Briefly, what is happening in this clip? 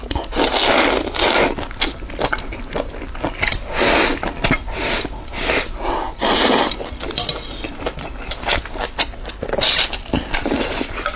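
Close-miked eating sounds: noodles slurped and chewed, with many short wet mouth clicks and a few longer slurps.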